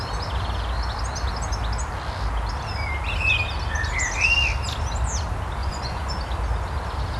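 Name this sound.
bird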